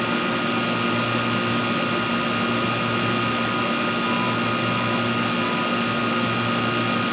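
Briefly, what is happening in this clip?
Outdoor air-conditioner condenser unit running in cool mode: a steady hum from the compressor and condenser fan with a few held tones over a low drone.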